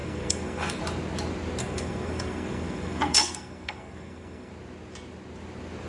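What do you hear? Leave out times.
Click-type torque wrench on a flywheel bolt: a few light metallic clinks.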